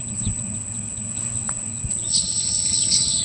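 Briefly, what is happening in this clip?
Outdoor pond-side ambience: a steady high-pitched insect drone with short bird chirps and a low hum underneath.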